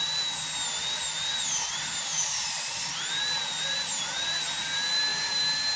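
High-speed dental handpiece whining as its bur cuts the buccal cusp of a typodont premolar, occlusal reduction for a crown prep. The high whine wavers and dips in pitch as the bur bears on the tooth.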